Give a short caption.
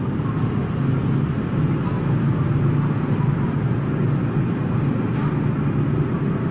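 Steady low rumble of outdoor background noise, like traffic or engines running nearby.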